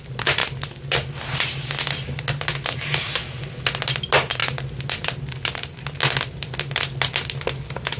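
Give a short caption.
Firewood burning in an agungi, a traditional Korean wood-fired firebox: constant irregular crackling and sharp pops over a steady low hum.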